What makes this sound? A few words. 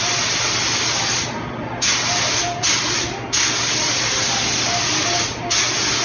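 spray gun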